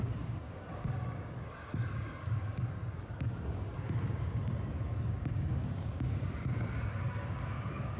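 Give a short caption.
Basketball dribbled on a hardwood gym floor, including between-the-legs dribbles.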